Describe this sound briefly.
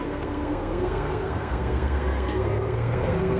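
Cummins ISL9 diesel engine of a New Flyer D60LFR articulated bus, heard from inside the cabin. It idles with a steady hum while the bus stands.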